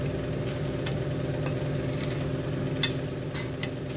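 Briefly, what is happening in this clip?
A wheat rava dosa sizzling steadily in oil on a hot dosa tawa, with sharp clicks and scrapes of a steel spatula against the pan as it is lifted and folded. A steady low hum runs underneath.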